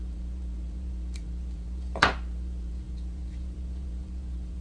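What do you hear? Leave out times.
Steady low electrical hum.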